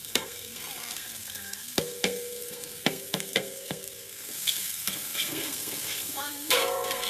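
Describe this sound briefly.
Sliced shallots frying in hot oil in a wok: a steady sizzle.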